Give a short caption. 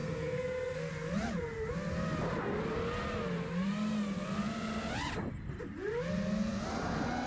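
Brushless motors and propellers of a 5-inch FPV racing quadcopter, heard from its onboard camera: a buzzing whine whose pitch rises and falls constantly with the throttle.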